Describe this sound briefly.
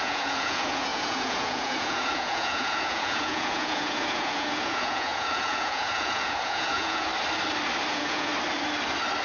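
Electric train running at high speed: steady loud rail and running noise with a whine of several held tones.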